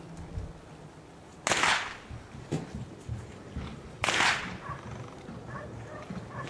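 Two sharp cracks from a blank starter pistol, about two and a half seconds apart, each trailing off in a short echo. These are the gunfire test that is part of IPO obedience heeling.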